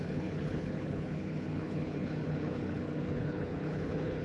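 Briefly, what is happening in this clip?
2022 Yamaha MT-07's 689 cc parallel-twin engine and exhaust running at a steady engine speed while riding.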